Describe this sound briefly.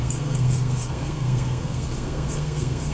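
Stiff paintbrush scrubbing black paint onto a small flat stone.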